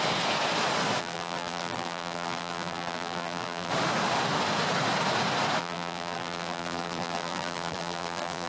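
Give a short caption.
Ocean waves washing in and out, blended with steady brown noise.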